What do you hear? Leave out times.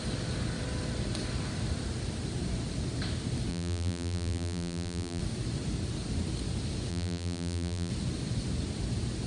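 Steady low rumble of background room noise.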